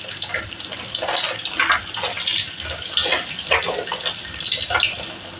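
Hot oil sizzling and crackling around a tilapia head frying in a wok, with irregular small pops.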